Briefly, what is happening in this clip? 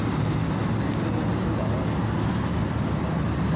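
Small brushless-motor FPV quadcopter flying overhead with a steady propeller buzz and high whine.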